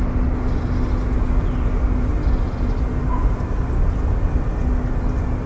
Berlin, Plänterwald, Spree - moving, various sounds
moving around. various sounds around this spot: the power plant, a squeeking tree, pedestrians and joggers, the rusty big wheel of the abandoned spreepark funfair.
(tech note: SD702 DPA4060 binaural)